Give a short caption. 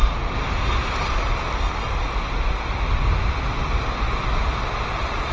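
Wind rumbling on the microphone over shallow surf washing around, a steady outdoor wash of noise.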